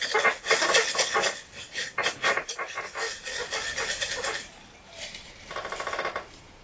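Folded paper slips rattling inside a mug shaken hard by hand, in quick irregular strokes. The shaking is densest at first, thins out, gives one last short burst about five and a half seconds in, and then stops.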